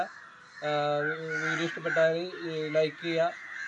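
A man talking in Malayalam, with a short pause about half a second in, while birds call in the background.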